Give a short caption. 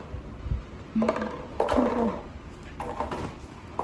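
Chow chow puppy chewing a hard plastic bone toy on a tile floor: scattered clicks and taps as the toy knocks against the tiles.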